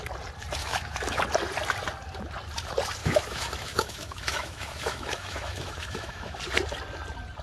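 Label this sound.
water splashing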